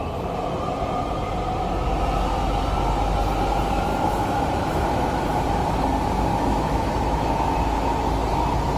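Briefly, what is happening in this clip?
DT3 subway train heard from inside the passenger car.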